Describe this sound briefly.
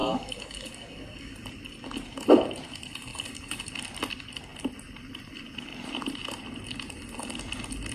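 Soundtrack of a LEGO stop-motion short played back from a video: a few voice-like sliding sounds, one long falling glide, a short wavering one and a brief buzzy one, over a steady thin high whine.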